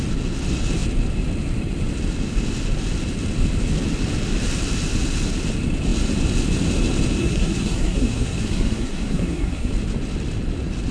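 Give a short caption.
Airflow buffeting a camera microphone during a tandem paragliding flight: a loud, steady low rumble with a faint, steady high whistle.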